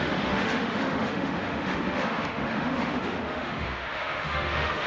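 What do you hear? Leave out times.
Two Blue Angels F/A-18 Hornet jets flying past low in formation: a loud, steady jet roar.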